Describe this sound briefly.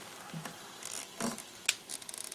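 Hands working thread around a fishing-rod guide close to the microphone: a few short scratching and rubbing noises.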